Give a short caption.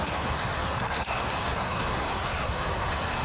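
Soft, scattered hoofbeats of an unshod horse moving on arena sand, over a steady faint hiss.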